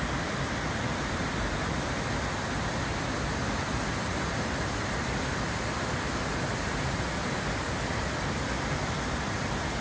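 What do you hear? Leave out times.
The Rhine Falls' large waterfall: a steady rushing of falling water, unbroken and even in level.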